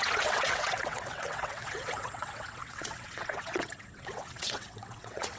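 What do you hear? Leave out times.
Shallow small river trickling and babbling over stones and around reeds, a steady rushing splash.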